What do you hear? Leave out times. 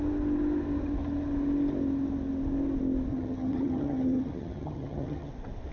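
Electric trolling motor humming steadily.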